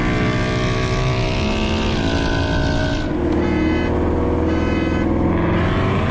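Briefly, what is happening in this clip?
A 2015 Ford Mustang GT's 5.0 L V8, fitted with long-tube headers and a cold-air intake, accelerating hard through the gears of its six-speed manual, heard from inside the cabin. The engine note climbs, drops at each upshift and climbs again, several times over.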